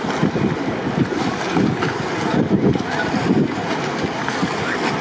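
Wind buffeting the microphone in irregular low gusts, over a steady background hiss.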